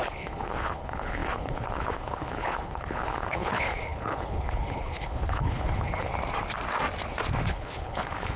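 Footsteps crunching on a thin crust of snow, with irregular sharp clicks, the loudest about three and a half and six and a half seconds in.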